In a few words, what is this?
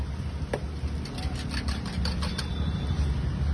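spoon in tumbler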